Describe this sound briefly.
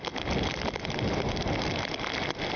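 Hurricane Bill's gale-force wind buffeting the microphone in a steady roar, over rough harbour water with waves washing against a rock breakwater.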